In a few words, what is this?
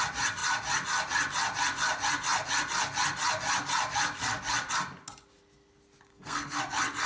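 hacksaw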